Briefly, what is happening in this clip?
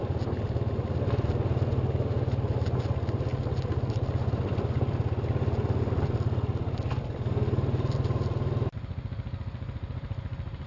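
Honda ATV engine running steadily as it rides along a gravel road, heard loud from the rider's seat.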